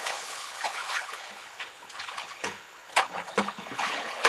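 Muddy water sloshing and splashing as a plastic bucket is dipped and filled, with several sharp knocks and clatters of the bucket.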